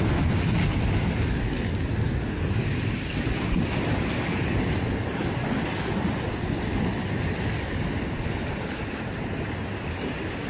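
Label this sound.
ocean waves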